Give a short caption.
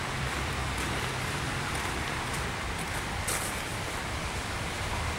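Steady city road traffic noise.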